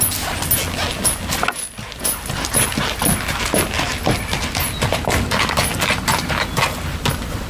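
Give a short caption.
Hoofbeats of a bay racking horse under a rider.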